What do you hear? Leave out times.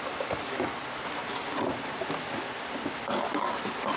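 Cardboard box being handled and opened by hand: a series of scattered knocks, taps and rustles of cardboard, paper and a plastic bag.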